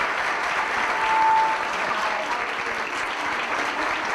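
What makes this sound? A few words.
applause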